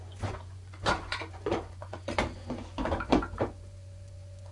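Clatter of objects being handled close to the microphone: a quick run of sharp clicks and knocks over about three seconds, then a faint steady tone to the end.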